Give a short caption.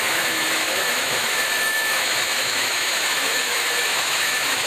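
O scale model trains running on the layout, a steady, loud noisy wash without breaks, with a crowd talking faintly underneath.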